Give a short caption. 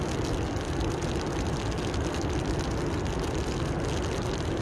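Steady rain falling on a river, an even continuous hiss with a low rumble underneath.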